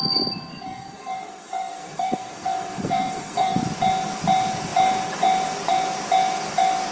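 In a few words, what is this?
level crossing bell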